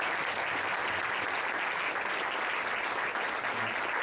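Audience applauding steadily: many hands clapping at once, with no break.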